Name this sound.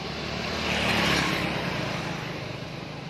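vehicle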